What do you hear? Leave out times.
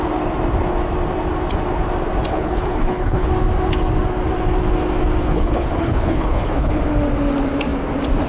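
Electric bike's hub motor whining as it rides, over steady wind and tyre noise.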